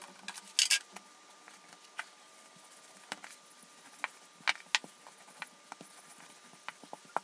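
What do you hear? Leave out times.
Soft, scattered taps and knocks of a wooden rolling pin and hands working pide dough on a silicone pastry mat.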